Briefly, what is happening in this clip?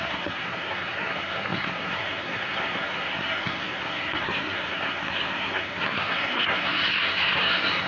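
Chickens clucking.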